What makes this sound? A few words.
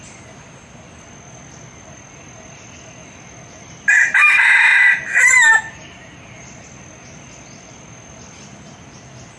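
junglefowl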